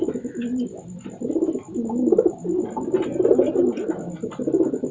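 A male domestic pigeon cooing in courtship, calling for a mate. It gives a run of about five rolling coos, each under a second long.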